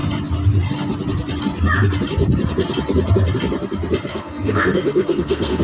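Colored pencil rubbing and scratching across paper in quick back-and-forth shading strokes, busiest from about one and a half seconds in.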